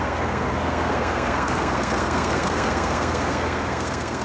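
City street traffic noise: a steady rumble and hiss of passing vehicles that swells slightly midway.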